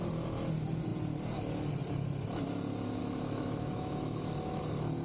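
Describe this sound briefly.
CFMoto 650NK motorcycle's parallel-twin engine under way, its pitch repeatedly climbing under acceleration and dropping sharply at gear changes, several times.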